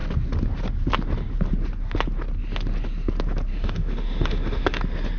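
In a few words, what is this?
footsteps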